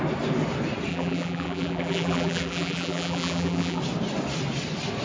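Oil expeller (screw oil press) running: a steady grinding rub of its drive and press, with a fast regular ticking several times a second.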